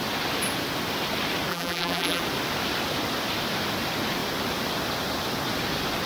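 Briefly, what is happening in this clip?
Fast mountain stream rushing over rocks in a steady loud rush, heard close while wading through the rapids.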